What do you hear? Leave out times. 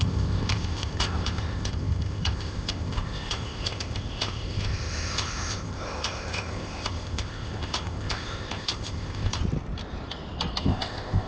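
Rental bicycle ridden along a paved path: a steady low wind rumble on the action-camera microphone with tyre noise, and frequent clicks and rattles from the bike's metal front rack and frame over bumps, a few of them louder knocks.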